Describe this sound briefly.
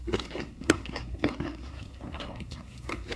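Close-miked eating: wet chewing of chewy tteokbokki rice cakes in spicy sauce, and crunchy bites of honey-glazed fried chicken, a dense run of small crunches and mouth clicks.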